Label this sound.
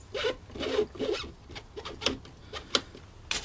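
screwdriver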